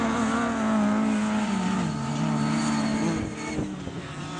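Autocross race car engines running hard on a dirt track. The engine pitch falls about two seconds in as a car lifts off or shifts, then climbs again near the end.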